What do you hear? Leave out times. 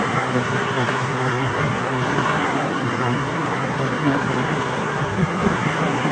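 Steady wind buffeting the microphone over choppy, wind-whipped water, with a faint low hum underneath.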